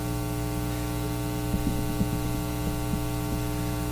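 Steady electrical mains hum with a buzzy stack of overtones, as picked up through a sound system or recording chain. Faint soft knocks and rustles come in from a little under two seconds in.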